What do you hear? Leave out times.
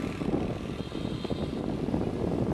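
Heavy motorbike traffic heard from within the flow of the street: a steady mix of small engines and road noise that swells and fades as bikes pass.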